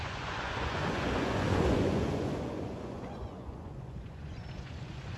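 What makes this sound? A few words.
ocean waves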